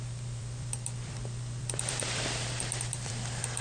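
Scattered faint clicks from working a computer's mouse and keyboard, over a steady low electrical hum.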